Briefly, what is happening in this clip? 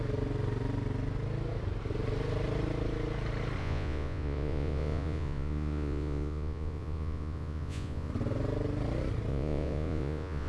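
Honda motorcycle engine running at low revs while filtering slowly through stopped traffic. Its note rises and falls gently with the throttle, over steady road noise.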